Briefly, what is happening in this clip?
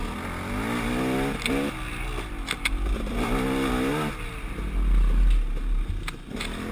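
KTM dirt bike engine revving up and down over and over as it is ridden over rough trail, with scattered knocks and clatter from the bike. Low wind rumble on the microphone.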